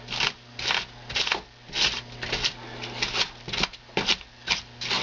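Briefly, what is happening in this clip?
Extruded polystyrene foam board being carved and gouged by hand.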